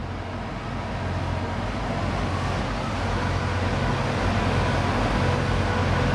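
Steady drone of heavy construction machinery engines under a broad hiss, fading in over the first few seconds and then holding level.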